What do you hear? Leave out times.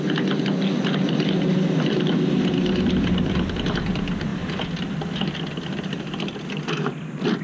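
Manual roll-out side awning on a truck camper being retracted by hand: a dense run of rattling and clicking from the roller and folding arms as the fabric winds in.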